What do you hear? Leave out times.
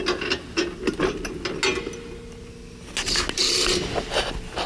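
Pneumatic wrench tightening a grille guard mounting bolt on a truck frame.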